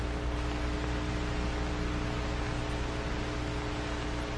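Steady hiss with a low mains hum, the background noise of an old film soundtrack. No distinct event is heard.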